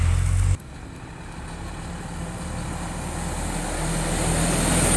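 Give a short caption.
Diesel truck engines.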